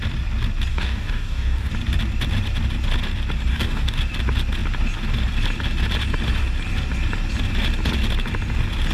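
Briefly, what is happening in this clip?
Can-Am Spyder ST Limited three-wheeled motorcycle's V-twin engine running steadily at road speed, a continuous low rumble with road and air noise over it.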